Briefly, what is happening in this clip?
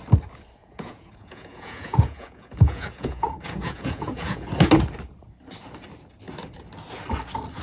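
Irregular clicks and scrapes of plastic zip ties being cut with a blunt knife and the cardboard box being handled.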